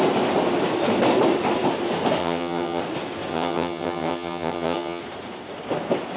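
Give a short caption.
Kintetsu electric train moving through the station: a motor whine that glides in pitch, with many clicks of the wheels over rail joints.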